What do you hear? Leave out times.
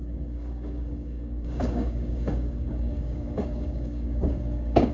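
Washing machine running with a steady low hum.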